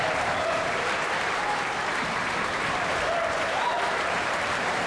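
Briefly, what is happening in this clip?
Concert-hall audience applauding steadily after a symphony performance, with voices calling out above the clapping now and then.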